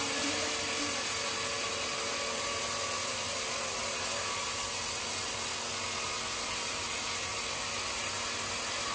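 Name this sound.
band sawmill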